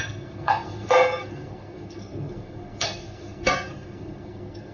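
A stainless steel bowl and spoon clinking and knocking against a glass bowl as fried potato fries are tipped and scraped into it. There are about five sharp clinks, the loudest about a second in with a short ring, and two more near the three- and four-second marks.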